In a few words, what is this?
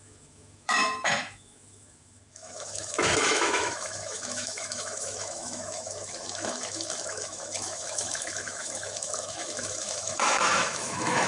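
simmering pot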